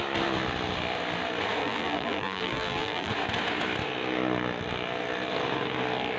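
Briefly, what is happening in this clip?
Motorcycle engine revving up and down repeatedly in a well-of-death stunt drum, as the machine gets up on the wall.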